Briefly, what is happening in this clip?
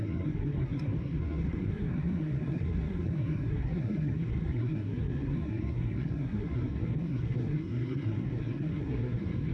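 Steady low rumble inside the cabin of a Boeing 777-300 airliner on final approach, heard from a window seat beside the engine.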